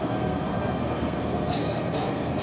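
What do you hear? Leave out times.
Steady road and engine noise heard inside a moving car.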